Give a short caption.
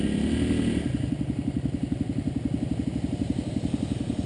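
Yamaha 125 dirt bike's single-cylinder engine running at low, steady revs close to the microphone as the bike rolls slowly.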